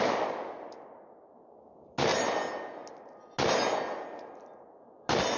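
Four single shots from a Glock 43 9mm subcompact pistol, fired one-handed, about one and a half to two seconds apart. Each sharp crack is followed by an echo that dies away over a second or two.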